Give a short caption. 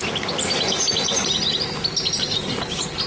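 European goldfinches singing: quick, high twittering phrases that come in repeated bursts with short gaps between them.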